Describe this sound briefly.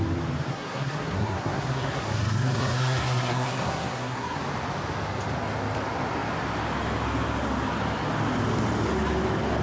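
Road traffic: a steady stream of cars going by, with several louder passes as vehicles come close.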